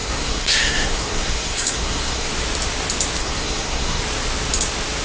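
A few scattered clicks of a computer mouse over a steady background hiss.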